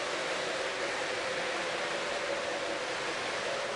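O-gauge model trains running past on the layout track: a steady rolling rumble of wheels and motors with a hum under it.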